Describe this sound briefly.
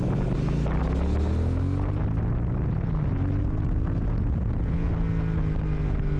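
Motorcycle engine under hard acceleration, its revs climbing and falling several times as the bike pulls away.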